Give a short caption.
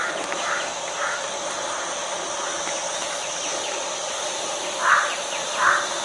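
A steady chorus of forest insects, several unbroken high buzzing layers at once.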